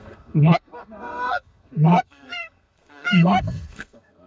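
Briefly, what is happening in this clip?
Snow geese honking: a string of short, sharp calls, some rising in pitch, with short pauses between them.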